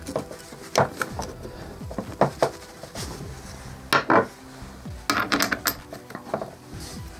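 Irregular metal clinks, taps and light rubbing from hands working on an angle grinder's protective guard and spindle flange, with a screwdriver picked up off a wooden table. The clicks come in small clusters about half a second in, near the middle and again a little past halfway.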